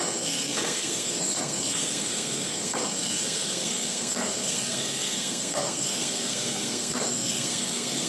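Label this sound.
toy robot motor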